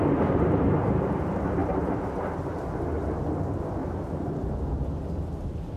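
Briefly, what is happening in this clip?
Thunderclap.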